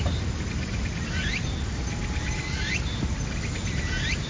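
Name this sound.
animal chirps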